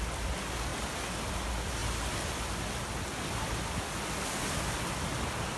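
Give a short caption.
Floodwater in a swollen river rushing over rapids: a loud, steady rush of turbulent water.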